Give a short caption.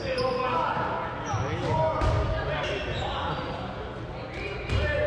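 Dodgeballs bouncing and smacking on a hardwood gym floor during play, among players' shouts that echo around the large hall.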